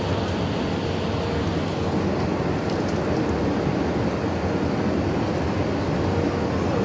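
Steady cabin noise inside an Airbus A319 on short final and landing: an even rumble from the engines and airflow, with no sudden events standing out.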